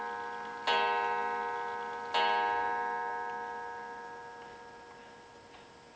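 Pendulum wall clock striking the hour on its coiled wire gong: the last three strokes of twelve, about a second and a half apart, each ringing with many overtones. The final stroke fades slowly, with faint ticking under the dying ring.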